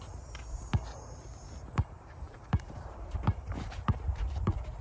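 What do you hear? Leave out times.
Basketball being dribbled on a painted outdoor hard court.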